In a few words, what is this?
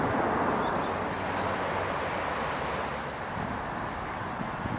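wind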